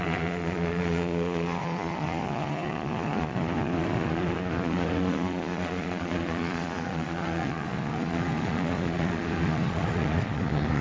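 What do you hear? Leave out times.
Road traffic running past, mostly motorcycle and car engines, their pitch rising and falling as they speed up and pass.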